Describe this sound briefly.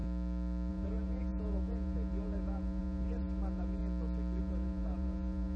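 Steady electrical mains hum: a low buzz made of many evenly spaced tones that covers everything else.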